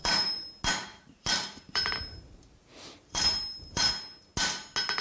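Hand hammer forging a red-hot 3/4-inch steel bar on an anvil, about eight blows at roughly two a second with a short pause in the middle. Each blow rings with a high metallic tone. The blows are setting down the jaw of a pair of flat-jaw tongs.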